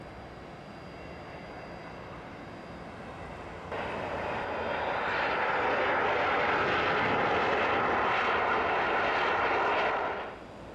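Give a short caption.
Twin-turbofan jets at an airport.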